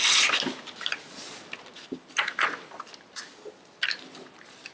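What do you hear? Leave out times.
Sheet of origami paper rustling and crinkling as hands fold, press and crease it, in irregular bursts with sharper crunches.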